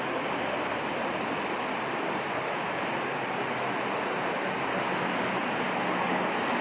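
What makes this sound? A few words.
sea waves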